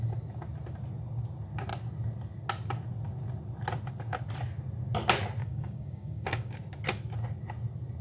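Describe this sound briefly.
Scattered plastic clicks and taps as the bottom access cover of an HP Pavilion Entertainment PC laptop is worked loose and lifted off by hand. A steady low hum runs underneath.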